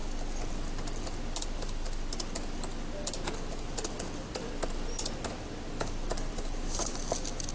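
Typing on a computer keyboard: a faint, irregular run of key clicks.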